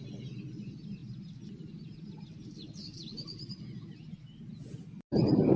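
Small birds chirping in short trilled phrases, loudest a little past the middle, over a steady low background rumble. Near the end the sound drops out for an instant and a louder, steady rushing noise takes over.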